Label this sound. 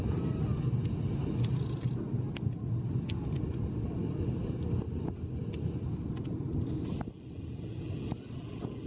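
roller coaster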